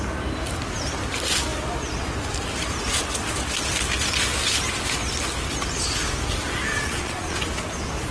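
Outdoor ambience: short high chirps repeat every so often over a low steady rumble, with a cluster of sharp crackles and clicks between about one and five seconds in.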